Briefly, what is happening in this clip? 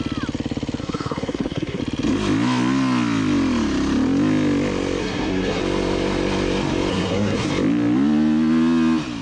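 Enduro dirt bike engine heard from the bike itself. It runs steadily.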